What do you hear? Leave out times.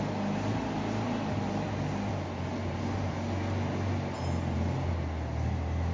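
Volkswagen Beetle's air-cooled flat-four engine running, its low note shifting up and down with the revs.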